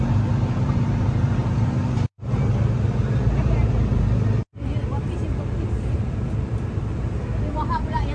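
Street ambience: a steady low rumble of traffic and engines with people talking. The sound cuts out completely twice, briefly, and a few voices rise near the end.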